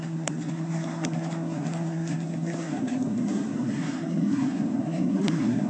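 Hoofbeats of two Dutch Warmblood weanling foals cantering on sand, with a few sharp clicks. A steady low motor-like hum runs under them and is the loudest sound.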